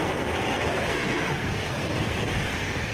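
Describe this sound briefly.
Small sea waves lapping and washing up onto a sandy beach.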